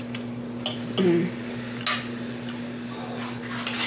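A metal fork clinking against a plate a few times, the sharpest clink about two seconds in. Near the end comes a quick run of small close-up eating and chewing sounds.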